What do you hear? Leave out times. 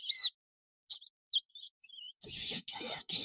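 Small rodent squeaking: high, quavering squeaks in irregular clusters with short silent gaps.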